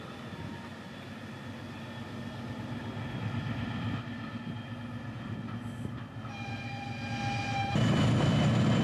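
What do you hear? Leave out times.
TE10 diesel locomotive's ten-cylinder two-stroke engine working hard under load while hauling a freight train, a steady engine note growing louder.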